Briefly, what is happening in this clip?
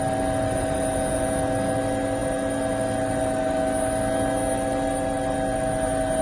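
DJI Phantom quadcopter's motors and propellers whining steadily, heard from the camera on the drone itself: a constant buzz of several tones that waver only slightly in pitch.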